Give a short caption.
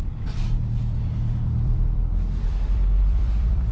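Nissan NV200's 1.5 dCi four-cylinder diesel running with a steady low rumble.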